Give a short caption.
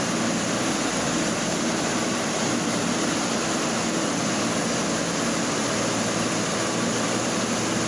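Steady loud din of factory machinery: an even roar with several constant low hums.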